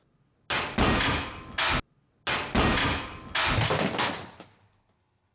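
Sharpened ceiling fan blades striking a mannequin's head: about three loud bursts of rapid clattering hits, each about a second long, starting a second or so in.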